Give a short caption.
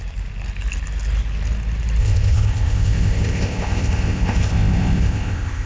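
Hot water poured from a jug into a freeze-dried meal pouch to rehydrate it.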